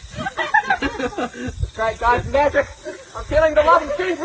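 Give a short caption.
Indistinct voices of people talking, without clear words.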